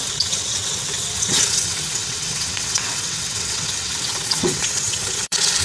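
Raw potato chunks sizzling gently in a few spoonfuls of oil in a non-stick pan, with a few soft clicks as more pieces are set down in the pan.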